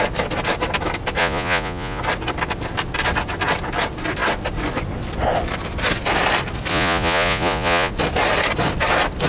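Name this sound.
metal clasps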